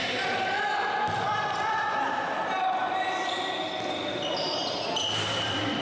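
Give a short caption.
Basketball dribbling and bouncing on a wooden gym floor during play, under a steady mix of players' and spectators' voices that echo around the hall.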